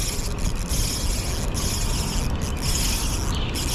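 Shimano Stradic FL 1000HG spinning reel being cranked, its gears and rotor whirring steadily as a lure is retrieved, with a brief dip in the sound about once a second.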